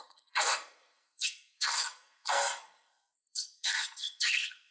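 Thick slime squirting out of the neck of a squeezed balloon in short wet squelches, about eight of them with silent gaps between.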